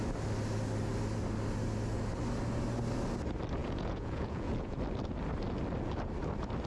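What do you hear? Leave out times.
Bass boat's outboard motor running under way with a steady hum, and heavy wind buffeting the microphone.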